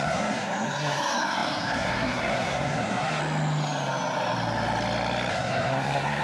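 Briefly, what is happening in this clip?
Remote-control toy wheel loader running, with a truck-like engine sound whose pitch rises and falls.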